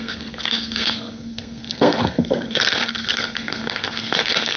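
Scissors snipping into a soap's wrapper, then the wrapper crinkling and tearing as it is pulled open by hand. Scattered ticks come first, and denser rustling follows about three seconds in and again near the end.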